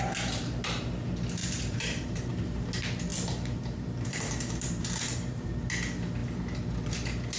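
Irregular small clicks and taps, about two a second, from hands and tools working on the pylon and foot of a prosthetic leg as it is adjusted.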